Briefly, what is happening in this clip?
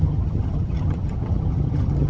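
Off-road vehicle driving slowly on a gravel road: a steady low rumble of engine and tyres on gravel.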